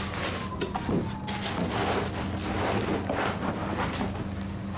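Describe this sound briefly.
Cardboard box flaps being opened and a plastic bag crinkling and rustling as it is pulled back by hand.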